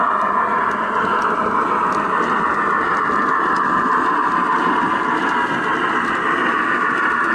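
H0-scale model steam locomotive and its train running on the track: a steady mechanical whirr of the motor and wheels rolling on the rails, with a few faint clicks.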